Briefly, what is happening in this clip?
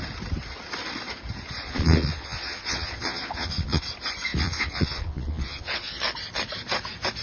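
Hand-held pump sprayer working over foil-wrapped pots.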